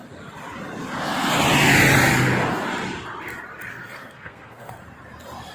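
A vehicle passing close by at motorway speed: tyre and engine noise swells to a peak about one and a half seconds in and fades, its pitch falling as it goes past. A second vehicle starts to approach near the end.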